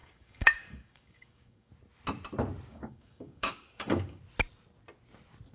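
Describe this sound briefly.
Metal bull-bar mounting bracket being handled and fed through the truck's front bumper opening. Sharp metallic clinks with a brief ring.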